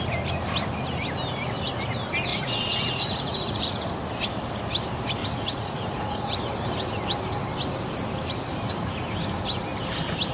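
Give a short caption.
Outdoor field ambience with many short bird chirps over a steady high background hum.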